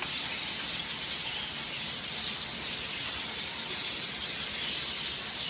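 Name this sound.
bakery machinery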